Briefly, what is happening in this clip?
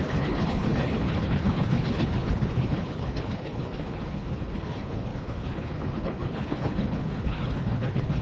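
Train rolling past, its wheels clicking over the rail joints.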